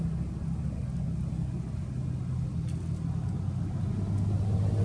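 An engine running steadily, a low hum that grows somewhat louder and changes pitch slightly near the end.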